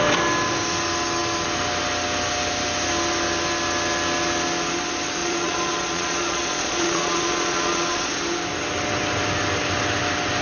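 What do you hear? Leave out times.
Tormach PCNC 1100 CNC mill cutting an aluminium plate with an end mill: steady spindle and cutting tones under a loud hiss from the coolant spray nozzle.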